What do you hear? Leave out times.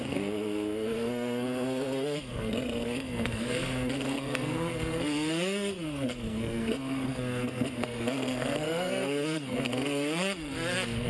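Kawasaki 125 two-stroke enduro bike engine heard close up from a camera mounted on the bike, revving hard and easing off over and over.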